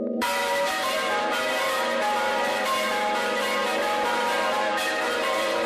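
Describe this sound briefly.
Several large church bells swinging in their frame and struck by their clappers again and again, in a loud, overlapping peal heard right beside the bells.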